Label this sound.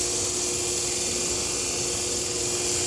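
belt grinder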